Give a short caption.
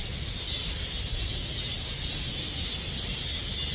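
Evening chorus of crickets and other insects: a steady high-pitched trilling over a low rumble.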